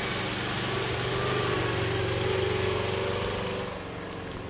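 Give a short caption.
Tracked vehicle's engine running as it drives along a muddy forest track.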